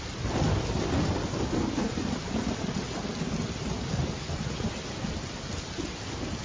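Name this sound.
thunderstorm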